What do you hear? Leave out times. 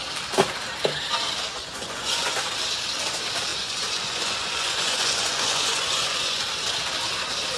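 Radio-controlled toy LaFerrari's small electric motor and plastic gears whirring as it drives over a concrete floor.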